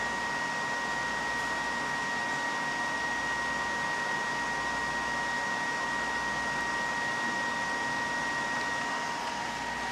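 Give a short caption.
Mini-ITX PC's CPU cooler fan spinning fast at over 6,000 RPM, a steady rushing noise with a high whine in it; the whine comes from the fan having no space between it and the power supply.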